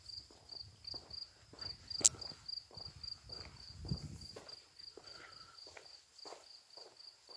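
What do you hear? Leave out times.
Crickets chirping in a steady, pulsing rhythm.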